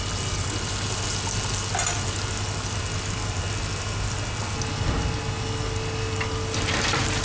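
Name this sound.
deep frying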